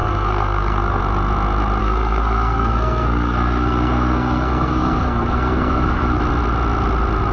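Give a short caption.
500 mini sprint race car's engine at racing speed, heard from the cockpit, its pitch rising and falling in a slow repeating cycle as the throttle is opened and eased around the oval.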